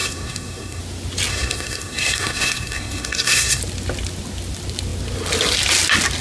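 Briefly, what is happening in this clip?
Thin plastic bag crinkling in faint, intermittent rustles as a laptop-style power adapter brick and its coiled cord are handled and unwrapped.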